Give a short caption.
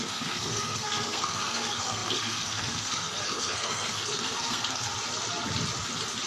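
Steady rushing hiss at an even level, with faint pitched sounds drifting in and out beneath it.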